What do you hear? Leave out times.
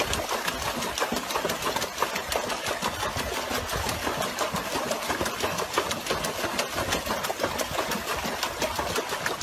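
Water splashing and churning in a plastic tub as a dog paddles rapidly with its front legs: a steady, dense run of quick splashes.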